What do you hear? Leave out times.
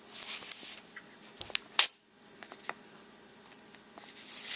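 A pocket knife blade slitting open a paper envelope: paper rustling and a few sharp clicks.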